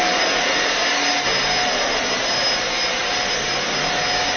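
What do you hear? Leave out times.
Steady whooshing air noise with a faint high-pitched whine, as from a running fan or motor, starting and stopping abruptly.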